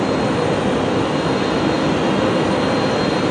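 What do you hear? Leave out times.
Jet engines of a Ryanair Boeing 737-800 airliner.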